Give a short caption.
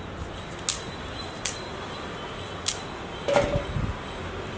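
Cauliflower leaves being snapped off the head by hand: about six crisp, sharp snaps at irregular intervals.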